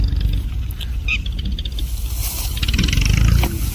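Dry leafy branches rustling and crackling lightly as they are handled, loudest a little past the middle, over a steady low rumble on the microphone.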